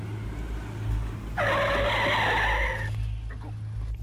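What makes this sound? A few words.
tyre screech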